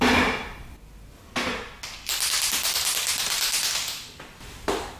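A liquid chalk marker shaken so that its mixing ball rattles, a fast, even clicking for about two seconds. It is preceded by a sharp knock and a smaller one, and followed by another knock.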